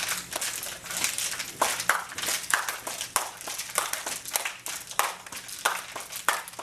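Several people crinkling and crushing plastic water bottles in their hands together: an irregular crackle of many sharp crunches, several a second, some louder than others.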